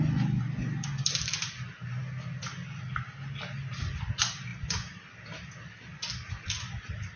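A person chewing food eaten by hand, raw lettuce among it, close to the microphone: irregular wet mouth clicks and crisp crunches. A low hum fades out about a second in.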